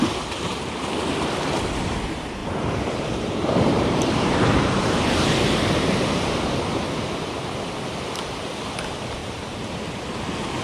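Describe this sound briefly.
Ocean swell surging and washing over a rock ledge in white foam, with wind buffeting the microphone.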